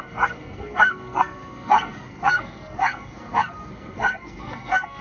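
A dog barking repeatedly in an even rhythm, about two barks a second.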